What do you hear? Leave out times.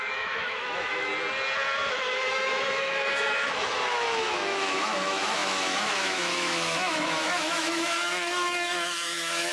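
Osella PA21 JRB sports-prototype racing car accelerating hard uphill, its engine note climbing and dropping back again and again through the gear changes.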